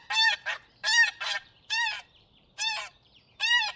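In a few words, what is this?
goose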